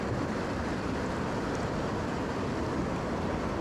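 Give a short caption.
White water rushing over rock ledges in a small waterfall and rapids, a steady loud rush of water.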